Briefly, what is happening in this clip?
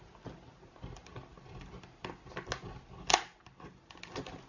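Plastic blister packaging being handled and cut open with a small folding pocket knife: irregular sharp clicks and taps on the plastic and card, with short bursts of rustling and crinkling.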